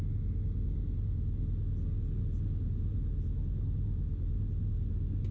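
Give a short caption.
Dynamic WT9 light aircraft's engine and propeller heard from inside the cockpit.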